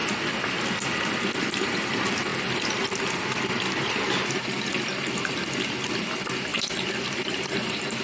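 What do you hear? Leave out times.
Bathroom tap running steadily through a whale-shaped drinking-fountain attachment, its stream splashing into the sink basin. Over it come frequent small, irregular clicks and splashes as a cat laps at the stream.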